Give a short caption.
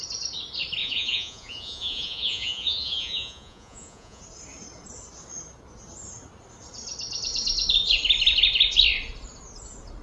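Wild animal calls.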